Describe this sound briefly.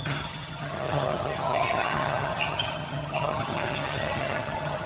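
Indoor volleyball rally: the ball thuds off players' forearms and hands while players shout calls, echoing in a large hall.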